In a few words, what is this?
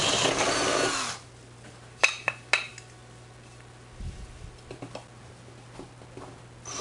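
electric drill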